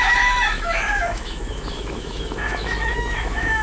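Rooster crowing twice: one long crow right at the start and another from about two and a half seconds in.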